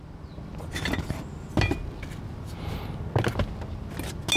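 Hand tools being handled: a few light clicks and clinks about a second apart, the last a quick cluster with a short ring.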